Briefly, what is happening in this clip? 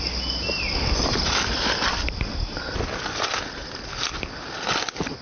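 Forest ambience.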